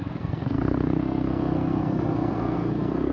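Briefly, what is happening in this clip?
A Trailmaster MB200 mini bike's single-cylinder Predator 212 Hemi engine running under load on a dirt trail ride, the throttle backing off briefly and opening again several times. Rattle and clatter from the bike over the rough dirt track run underneath.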